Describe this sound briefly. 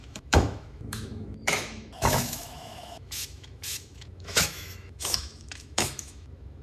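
Kitchen handling sounds: an irregular run of sharp knocks, taps and clicks from a plastic squeeze bottle and metal tongs on a pan.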